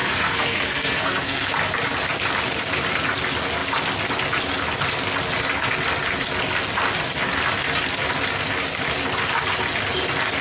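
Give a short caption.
Shrimp tempura deep-frying in hot oil in a frying pan: a steady, dense sizzle and crackle of bubbling oil.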